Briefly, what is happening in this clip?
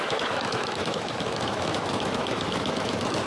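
1/32 scale live-steam model of NSWGR locomotive 3820 running with a goods train: fast, irregular clicking and rattling of the wheels and wagons on the track, over a steady noise.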